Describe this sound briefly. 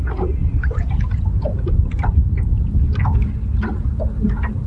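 Water lapping and clicking against the hull of a small drifting boat, many short irregular ticks over a steady low rumble.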